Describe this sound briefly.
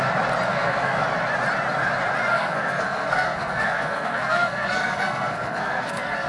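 A huge flock of snow geese calling on the water in a dense, continuous chorus of honks.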